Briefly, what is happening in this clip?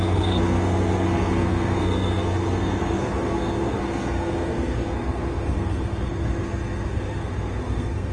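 Caterpillar D9T crawler dozer's C18 diesel engine running steadily under work.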